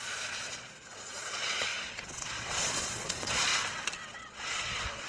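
Racing skis carving giant slalom turns on firm snow: a scraping hiss that swells with each turn, four times about a second and a half apart, with a couple of sharp clicks near the middle.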